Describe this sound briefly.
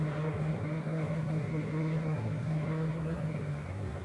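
Diesel engine of a Komatsu PC360 tracked excavator running steadily, its note getting louder and softer as it works.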